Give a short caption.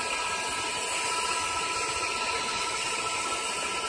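Electric stand mixer with a rotating bowl running at high speed, its beaters whipping eggs until pale and fluffy.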